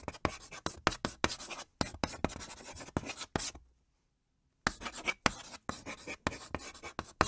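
Chalk scratching on a chalkboard in quick, irregular short strokes, like handwriting, with a pause of about a second midway.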